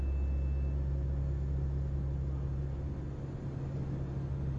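Four-turboprop engines and propellers of a NOAA WP-3D Orion droning steadily in the cockpit, with a thin high steady tone during the first second and a slight dip in level a little past halfway.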